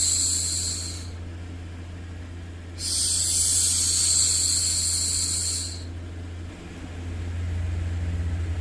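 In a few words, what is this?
shushing voice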